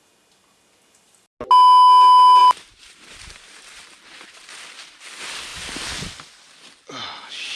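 A loud bleep, one steady high tone lasting about a second, is followed by a person crashing through dry fallen leaves. The rustle swells to a heavy crunch and thud of a fall a couple of seconds later.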